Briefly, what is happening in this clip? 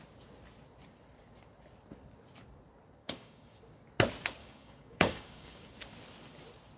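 Irregular sharp chopping blows of a blade on wood, some much louder than others, over a steady high insect trill.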